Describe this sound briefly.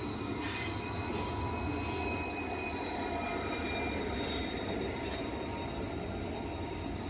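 Diesel-hauled passenger express arriving and running past close by.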